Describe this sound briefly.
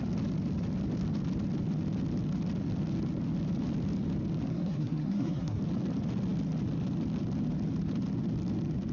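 Steady, loud, low cabin noise inside a Boeing 737-800 climbing out after takeoff: its CFM56-7B turbofans at climb power together with airflow over the fuselage, even throughout.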